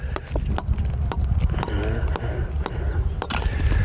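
Hammer striking a steel chisel on stone: sharp, uneven clinks, about two a second, over a low background rumble.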